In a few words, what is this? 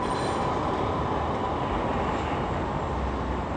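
tram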